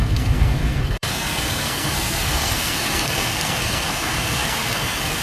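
Car driving in the rain: a low rumble, then, after an abrupt cut about half a second in, an even hiss of rain and road noise.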